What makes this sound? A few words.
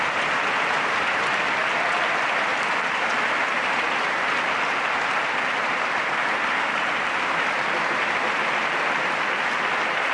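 audience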